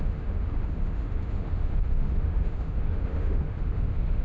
中山區大直里, Taipei City - Quiet neighborhood
Walking through the Street, Sound a variety of shops and restaurants, Traffic Sound
Please turn up the volume a little.
Binaural recordings, Zoom 4n+ Soundman OKM II